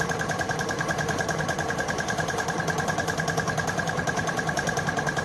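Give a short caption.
Homemade gamma-type Stirling engine running steadily on a methylated-spirits burner: a fast, even mechanical clatter from its crank, connecting rods and brass flywheel.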